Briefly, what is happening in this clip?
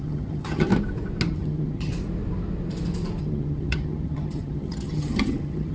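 A white plastic fiber optic splitter box being handled and turned over: scattered clicks, knocks and creaks of its plastic shell and lid.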